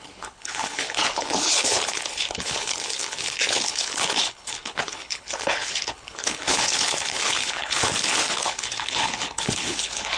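Plastic shrink-wrap being torn open and pulled off a boxed book set: a continuous run of crinkling and crackling, loudest about four seconds in.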